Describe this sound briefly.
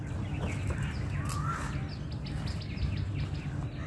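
Birds calling.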